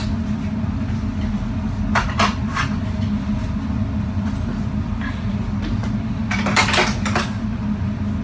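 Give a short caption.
Scattered clicks and knocks of objects being handled, a few of them sharp and loud.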